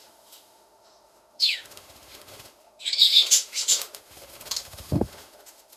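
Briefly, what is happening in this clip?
A flock of budgerigars chattering and squawking in irregular bouts, with fluttering wingbeats as birds flap between perches.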